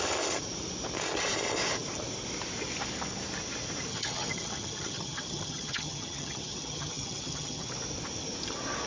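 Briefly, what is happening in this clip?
Ramen noodles slurped in short noisy gulps, in groups of two or three with pauses between.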